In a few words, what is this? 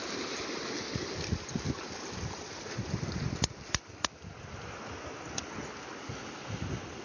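waves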